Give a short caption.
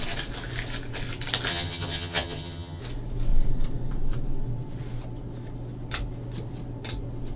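2014 Panini Contenders football cards being handled and flipped one after another, with light ticks and slides of card stock.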